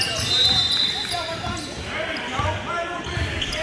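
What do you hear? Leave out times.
A basketball bouncing on a hardwood gym floor, with the voices of players and onlookers echoing through a large hall. A few short high squeaks come through now and then.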